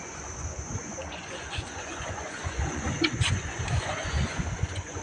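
Water lapping and slapping against the hull of a small open boat, with low buffeting that grows stronger a little past halfway and two sharp clicks close together.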